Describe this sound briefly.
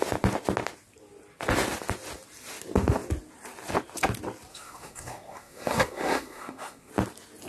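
A cat playing on bedding: irregular bursts of sheet rustling and scratching, with sharp clicks of teeth and claws on a thin wooden stick it is biting and kicking.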